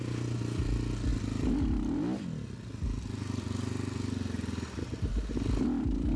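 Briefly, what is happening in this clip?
Sharmax RX300 enduro motorcycle's engine revving up and dropping back again and again, in repeated bursts, as the bike is worked to get it unstuck. The rear wheel is spinning in deep, heavy snow.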